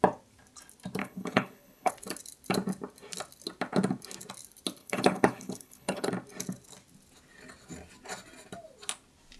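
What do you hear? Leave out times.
Victorinox Swiss Champ pocket knife at work: repeated scraping strokes as a narrow blade shaves a pine block.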